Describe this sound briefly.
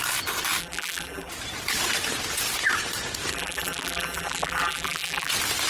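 Irregular crackling and rustling of dry leaves and twigs, busiest in two stretches, with three short rising bird chirps.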